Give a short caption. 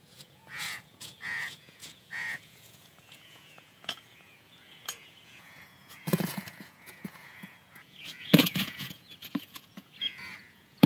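Crows cawing in the background while the cardboard-and-wire trap parts are handled.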